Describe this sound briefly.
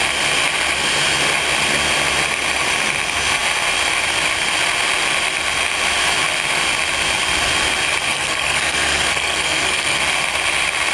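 Radio-controlled helicopter's motor and rotor whine, recorded by a camera on the helicopter in flight: a steady mechanical whine with hiss.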